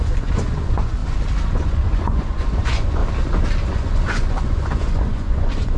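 Footsteps crunching on a dirt-and-gravel path at walking pace, about one to two steps a second, over a steady low rumble.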